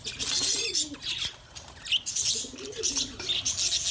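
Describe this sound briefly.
Aviary birds calling: a dove cooing over and over in low rising-and-falling coos, under busy high-pitched chirping from budgerigars.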